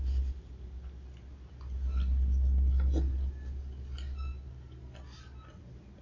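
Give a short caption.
Eating with a metal spoon and fork: sharp clinks and scrapes of the cutlery as food is scooped, with chewing between them.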